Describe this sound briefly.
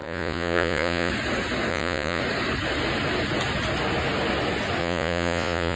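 Steady rushing noise of a commercial kitchen's exhaust hood and grill line.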